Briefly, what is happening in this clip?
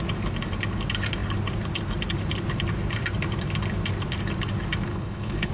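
Badgers eating: many small, irregular crunches and clicks of food being chewed, over a steady low hum.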